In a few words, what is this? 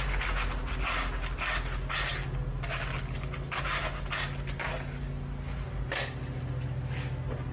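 sandpaper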